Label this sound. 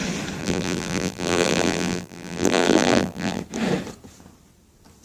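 rustling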